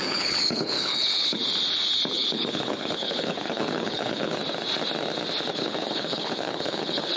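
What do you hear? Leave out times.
Fireworks display: a dense, continuous barrage of bangs and crackling.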